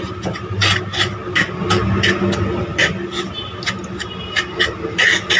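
Maida flour poured into ghee in a kadai, a brief rush at the start, then a wooden spatula scraping and stirring the flour around the pan in short, irregular strokes, a few of them louder in the second half.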